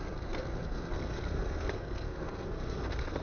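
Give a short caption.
Car engine running and tyre noise on the road, heard from inside the cabin while driving.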